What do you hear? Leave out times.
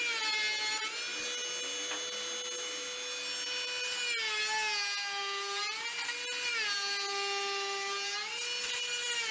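Corded Dremel oscillating multi-tool cutting into a round log jammed in a bandsaw blade.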